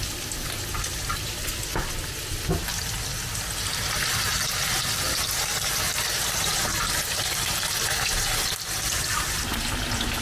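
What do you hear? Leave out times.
A wooden spatula stirring a stainless-steel pot of fish cake soup on a gas stove, knocking against the pot a dozen or so times, over a steady hiss of food cooking.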